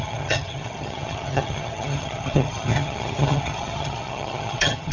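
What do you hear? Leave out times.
Hammer blows on a heated steel starter ring gear, driving it down onto a 6.9 IDI diesel's flexplate. A few scattered strikes come first.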